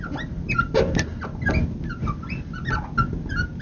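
Marker tip squeaking across a glass lightboard as a line of handwriting is written: a run of short, high squeaks, one for each pen stroke.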